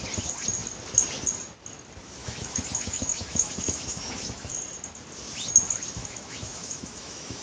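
A cat's claws scratching and dragging at a cotton bed sheet as it paws at the wrinkles: a run of short, scratchy rustles of fabric, with two sharper scrapes about a second in and about five and a half seconds in.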